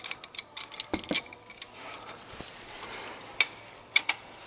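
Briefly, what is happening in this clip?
Hand ratchet clicking and metal tools clinking while the Caterpillar 3406A diesel is turned over by hand with a ratchet on a barring pinion. Irregular small clicks with a few sharper knocks.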